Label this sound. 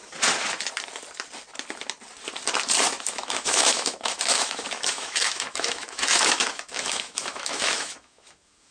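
paper packaging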